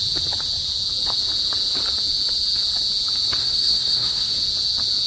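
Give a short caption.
Steady, unbroken high-pitched chorus of insects, with scattered light clicks and a few low thuds underneath.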